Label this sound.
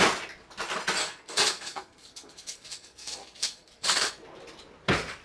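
kitchen drawer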